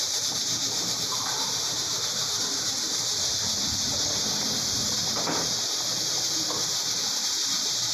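Steady hiss of steam from a stovetop pressure cooker cooking potatoes, with a couple of faint pops from the tomato sauce boiling.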